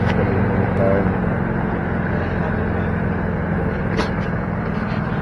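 Steady low mechanical hum of a running motor, with a couple of faint short clicks.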